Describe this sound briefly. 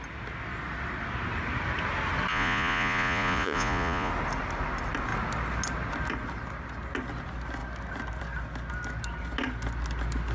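1999 Kia Sportage engine running in the open engine bay.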